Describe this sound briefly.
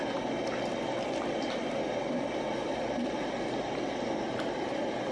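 A metal spoon stirring chunks of meat and fish in a steel pot of soup: wet squelching with scattered light clinks of the spoon against the pot, over a steady background hiss.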